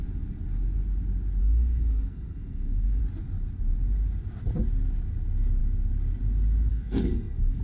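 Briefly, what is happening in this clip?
Jeep Wrangler JL Rubicon running at low speed on an off-road trail, a heavy, uneven low rumble throughout.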